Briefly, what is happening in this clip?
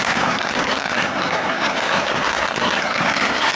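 Steady rain pattering on a clear plastic umbrella overhead: a dense crackle of many small drop hits.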